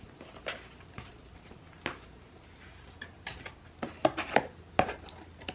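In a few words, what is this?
scissors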